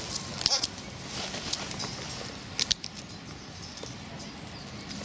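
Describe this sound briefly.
Crows pecking at a nut on a person's knee and on brick steps: scattered short sharp taps and clicks, with a few brief crow calls.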